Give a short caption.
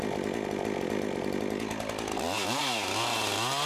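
Stihl two-stroke chainsaw idling.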